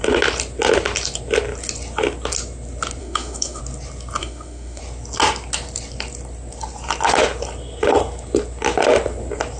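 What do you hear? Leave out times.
A person biting and chewing something hard and crunchy: sharp, irregular crunches in clusters, with short pauses between bites.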